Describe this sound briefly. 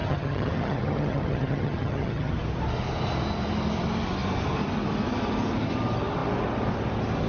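City street traffic.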